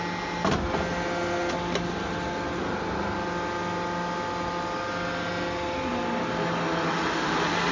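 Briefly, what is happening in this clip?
Hydraulic salt block press running: a steady hum from its hydraulic pump and motor, with a handful of sharp clunks from the press.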